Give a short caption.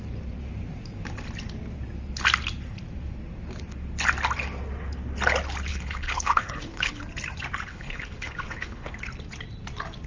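Bath water splashing and dripping in many short, irregular bursts while a baby monkey is bathed.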